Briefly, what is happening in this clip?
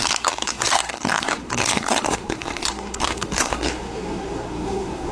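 Foil wrapper of a baseball card pack crinkling as it is torn open by hand.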